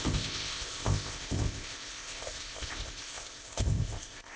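Apple slices sizzling in a hot frying pan while tongs turn them, knocking and scraping against the pan several times. Near the end the sound drops suddenly to a quieter, steady sizzle.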